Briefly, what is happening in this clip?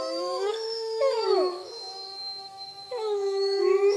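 A wolf pack chorus howling: several wolves howl at once in long, overlapping calls that slide up and down in pitch.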